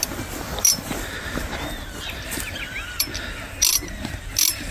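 A few sharp clicks, the loudest about a second in and three more in the second half, over faint bird chirps in the background.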